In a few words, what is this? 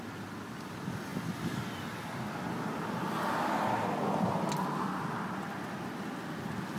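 draining oil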